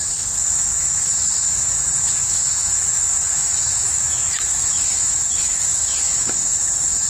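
Steady, high-pitched chorus of insects trilling without a break, over a low rumble, with a faint click about four and a half seconds in.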